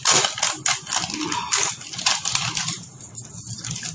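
Clear plastic packaging bag crinkling as it is handled and opened by hand: a run of irregular crackles that thins out near the end.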